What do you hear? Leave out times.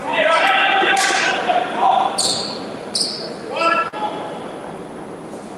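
Basketball game in a gym: a basketball bouncing on the hardwood floor, with shouting voices echoing in the large hall.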